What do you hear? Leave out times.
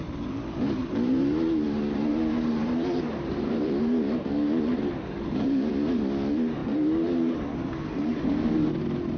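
Dual-sport motorcycle engine revving up and down over and over as the throttle is worked along a dirt trail, with short dips where it is rolled off.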